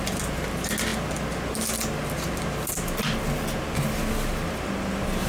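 Trading cards being handled: short, faint rustles and clicks of card stock, with one sharper click a little past halfway.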